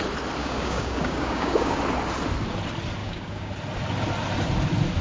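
Sea waves washing against a rocky shore, with wind buffeting the microphone, and a single brief click a little under two seconds in.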